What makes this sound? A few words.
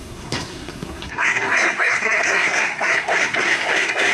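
duck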